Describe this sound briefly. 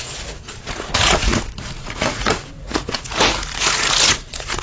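Foil wrappers of Finest Flashback baseball card packs crinkling and tearing as the packs are handled and ripped open, in irregular bursts.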